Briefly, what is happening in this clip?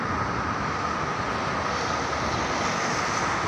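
Steady city road traffic noise from passing cars.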